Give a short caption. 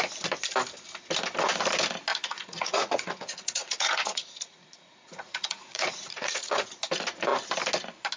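Reloading press being cycled while loading pistol cartridges.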